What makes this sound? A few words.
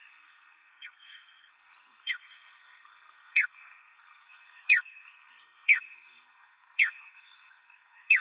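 heron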